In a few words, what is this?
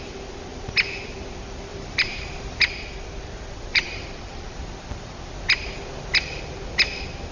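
woodpecker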